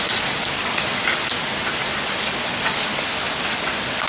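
Handling noise of an iPhone 5s in a soft case: scattered small clicks and taps as fingers work the phone and case. The sharpest click comes about one and a half seconds in, and a quick double click near the end.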